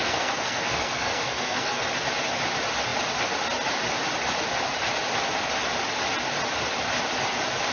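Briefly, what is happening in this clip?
Kegon Falls, a tall plunge waterfall, with its water falling and crashing into the basin below in a steady, unbroken rush.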